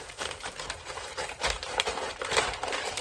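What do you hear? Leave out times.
Thin, flexible plastic nursery pot crinkling and crackling as it is squeezed and flexed, with soil and small stones shifting inside, loosening the root ball to slide the plant out. Irregular small clicks and crackles.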